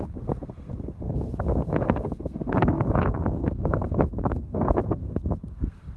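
Wind buffeting the camera's microphone in irregular gusts, a loud rumbling that peaks about three seconds in.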